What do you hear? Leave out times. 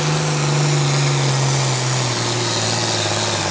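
International Harvester 1466 diesel pulling tractor under full load, dragging a weight-transfer sled.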